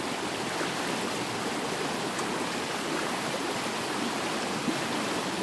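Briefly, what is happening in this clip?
Yeşilırmak river flowing: a steady, even rush of water with no distinct splashes.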